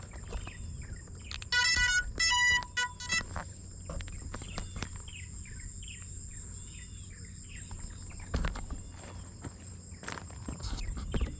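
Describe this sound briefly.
Insects buzzing steadily at a high pitch, with scattered bird chirps, a low wind rumble and a few rustles and clicks.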